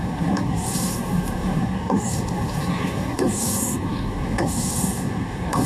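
A stylus on an interactive whiteboard screen as lines are drawn: about four light taps as the pen touches down, each with a short hissing rub as it slides, over a steady low room hum.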